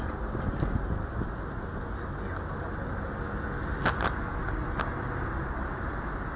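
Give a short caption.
Street noise picked up on a handheld camera: a steady low rumble like traffic.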